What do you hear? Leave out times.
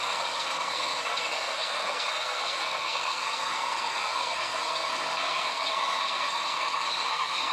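HO-scale model freight train's wheels rolling on the track and its locomotive's gearing: a steady mechanical clatter that stays even throughout.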